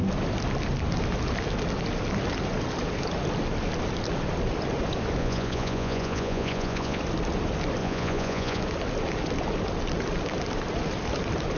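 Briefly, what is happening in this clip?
Steady rain ambience: an even hiss of rainfall with scattered little drop ticks, unchanging throughout.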